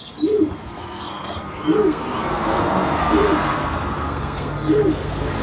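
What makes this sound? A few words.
pigeon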